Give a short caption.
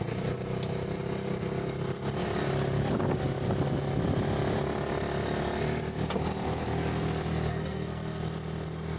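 Go-kart's small engine running steadily under way, its note rising and falling a little with speed.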